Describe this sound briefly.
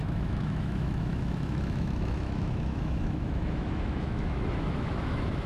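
Steady city road traffic noise: a continuous low rumble of engines and tyres.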